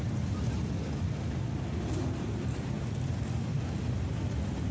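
Steady low rumble of many motorcycle engines running in slow, crowded street traffic.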